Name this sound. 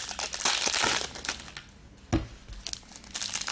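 card pack wrapper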